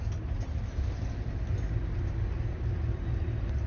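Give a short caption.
Diesel route bus heard from inside the cabin, first idling with a steady hum.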